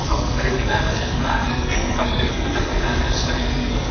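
FS E656 'Caimano' electric locomotive starting to pull away with its train: a steady, loud low rumble of the locomotive under way.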